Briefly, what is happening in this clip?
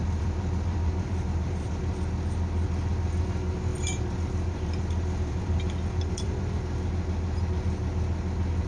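Steady low hum of an idling engine.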